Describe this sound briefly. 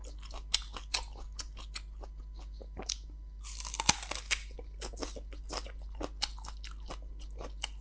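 Close-up chewing of raw vegetables and leafy greens: a dense run of crisp crunches throughout.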